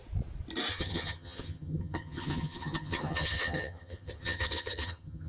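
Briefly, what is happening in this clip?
An enamelled metal pot lid scraping and clinking against the pot's rim as it is handled and lifted off, in three short stretches with a light metallic ring.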